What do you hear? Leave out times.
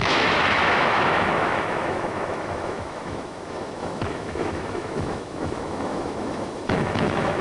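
Artillery barrage: five heavy blasts, each rolling off into a long rumble.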